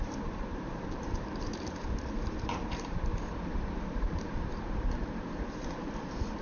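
Paper being folded and creased by hand against a tabletop: soft rustling with scattered light taps and clicks over a low rumble, one sharper click a little under three seconds in.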